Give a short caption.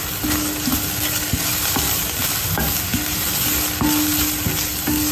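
Chopped onion and green chillies frying and sizzling in oil in a stainless steel pan while a spatula stirs and scrapes them across the pan, with frequent light taps and scrapes on the metal. The onions are being sautéed towards golden brown.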